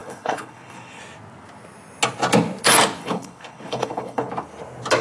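Scattered clicks and metal clunks of a cordless impact tool and the truck's radiator support brace being handled, loudest in a cluster about two to three seconds in.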